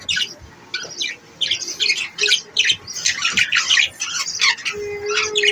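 A group of budgerigars chattering: many short, overlapping chirps in quick succession, with a brief lull about half a second in.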